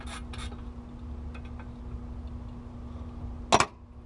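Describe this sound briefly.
Metal hand tools clinking and clicking against engine parts while bolts are worked loose on a DT466 diesel engine.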